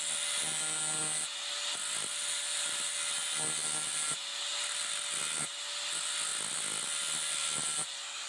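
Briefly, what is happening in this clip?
Angle grinder running steadily with its abrasive disc grinding down a silver bar: a constant motor whine under a rough, hissing grind that waxes and wanes as the disc is pressed onto the metal.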